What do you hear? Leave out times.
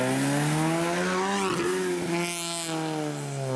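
Classic rally car's engine revving hard as it climbs through a hairpin and passes close by, its pitch rising and falling repeatedly with throttle and gear changes.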